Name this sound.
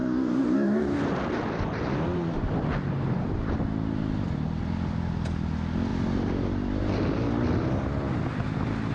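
dirt bike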